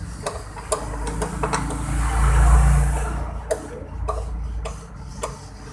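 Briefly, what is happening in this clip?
Irregular light metallic clicks and ticks as an M5 tap, held in a drill press chuck, is turned by hand to cut a thread into an aluminium reel frame.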